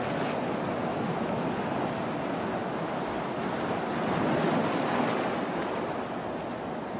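Sea water washing against a rocky shore, mixed with wind on the microphone; a steady rushing noise that cuts off suddenly near the end.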